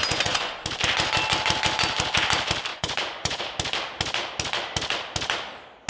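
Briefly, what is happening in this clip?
Suppressed Rifle Dynamics RD-74, an AK-74-pattern short-barrelled rifle in 5.45×39 mm, firing fast strings of shots.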